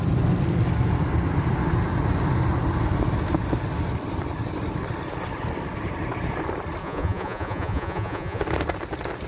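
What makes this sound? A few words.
rain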